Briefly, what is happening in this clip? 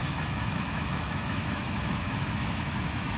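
A freight train's long rake of covered hopper wagons rolling past at a steady speed, giving an even, continuous rumble of wheels on the rails.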